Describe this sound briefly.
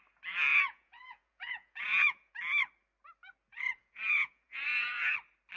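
Ducklings peeping.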